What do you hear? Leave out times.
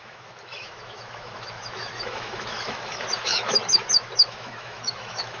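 Bay water lapping, with seabirds calling.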